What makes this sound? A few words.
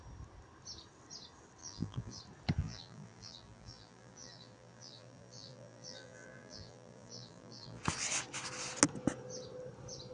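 bird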